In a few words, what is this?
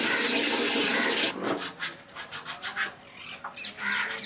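foot scrubbing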